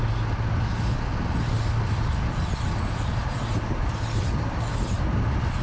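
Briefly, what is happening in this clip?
Flexible-shaft rotary tool running steadily with a low hum while its sanding drum and burr grind into a cork decoy body.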